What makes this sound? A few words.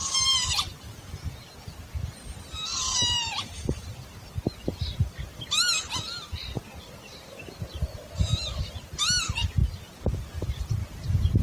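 lapwing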